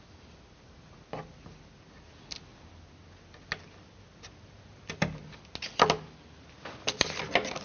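Light clicks and taps of wooden toothpicks and small plywood kit parts being handled on a cutting mat. A few scattered clicks at first, then a busier, louder run of clicks and short scrapes in the last three seconds.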